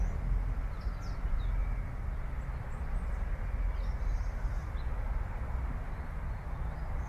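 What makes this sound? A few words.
bird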